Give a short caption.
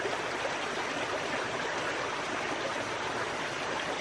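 Steady rush of running water, even and unbroken.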